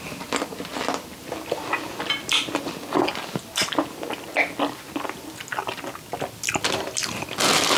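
A person chewing and biting into fresh cherries close to the microphone, with irregular small clicks and wet mouth sounds. Near the end comes a loud breathy rush.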